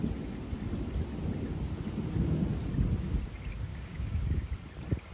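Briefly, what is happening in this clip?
Summer thunderstorm.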